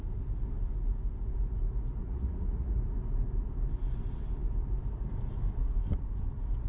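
Steady low rumble of road and tyre noise inside a moving Tesla Model 3, an electric car with no engine sound. There is a brief click about five and a half seconds in.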